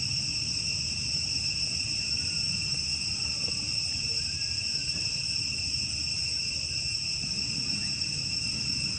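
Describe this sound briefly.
A steady, unbroken high shrilling of an insect chorus, holding two even pitches throughout, over a low steady background rumble.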